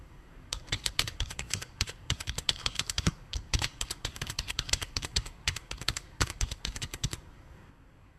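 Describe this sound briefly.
Typing on a computer keyboard.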